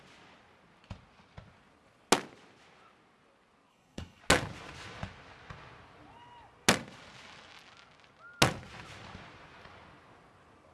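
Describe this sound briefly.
Aerial firework shells bursting overhead.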